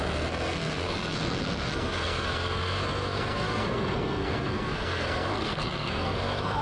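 Dirt bike engine running hard on a motocross track, its pitch rising and falling as the throttle opens and closes: up near the start, dropping near the end.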